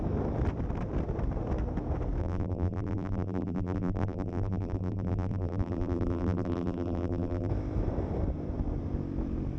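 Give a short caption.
Motorcycle engine running while riding, its pitch rising and falling with the throttle.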